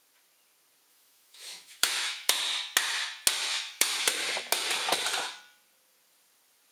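A hammer repeatedly striking the plastic case of a small 100 Mbit network switch, about eight sharp blows at roughly two a second. Each blow is followed by a brief rattle, and the switch holds up without breaking apart.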